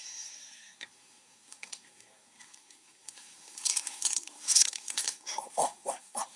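A child making helicopter noises with his mouth: breathy, noisy bursts start about three and a half seconds in and settle into a quick chopping rhythm of about three or four a second.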